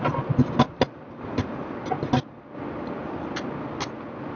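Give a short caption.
Irregular clicks, knocks and clatter of hand tools, small screws and plastic casing as a cassette boombox is taken apart and its speakers are pulled out, over a steady background hiss and rumble.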